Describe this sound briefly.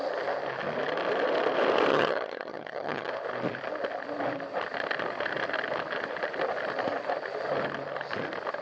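Plarail toy train's small battery motor and plastic gears running steadily, heard up close from on board, with irregular clacks as the wheels run over the plastic track.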